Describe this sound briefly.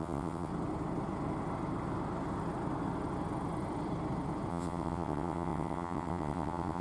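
Claas Lexion 560 combine harvester running steadily while harvesting peas: engine and threshing machinery under load. A few faint high ticks sound now and then.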